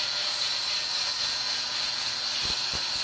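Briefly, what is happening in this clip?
Large sawmill band saw running and cutting through a log, a steady high-pitched whine over a hiss.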